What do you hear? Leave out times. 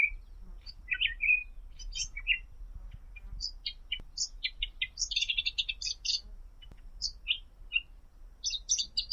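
Mackinnon's shrike calling: a run of short, high chirps and whistled notes, with harsher scratchy clusters of notes now and then.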